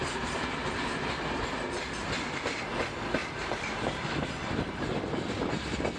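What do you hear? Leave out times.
Freight train of open-top gondola wagons rolling past close by at about 30 km/h: steady rumble of wheelsets with a dense clickety-clack of wheels over rail joints, and brief high-pitched wheel squeals now and then. The wagons are most likely running empty.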